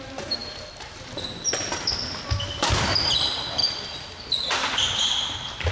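Badminton rally in a sports hall: sharp racket strikes on the shuttlecock about a second or so apart, the loudest a little past the middle, mixed with many short, high squeaks of court shoes on the floor, in an echoing hall.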